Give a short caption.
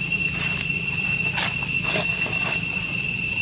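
Steady, shrill chorus of insects (crickets or cicadas) on two high pitches.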